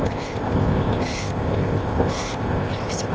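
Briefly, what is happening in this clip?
Three 250 hp outboard motors running steadily with a low drone.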